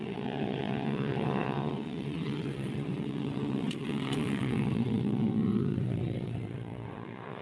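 Several small motorcycles ride past one after another, their engines revving and rising and falling in pitch as each goes by. The loudest pass comes about four and a half to five and a half seconds in.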